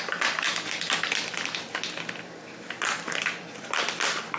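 Foil pouch of molding powder crinkling and crackling in irregular bursts as it is squeezed and tipped to empty the powder into a tub of water.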